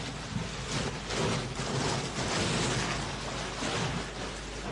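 Rustling of a shiny suit fabric as it is gathered up and pulled off a counter: soft swishes over a steady hiss, swelling about one and a half seconds in and again near the middle.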